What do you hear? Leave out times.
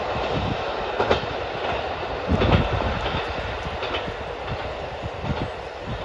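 A single-car KiHa 40 diesel railcar running away down the line: a steady rumble of engine and wheels that slowly fades, with a few sharp clacks as its wheels cross rail joints.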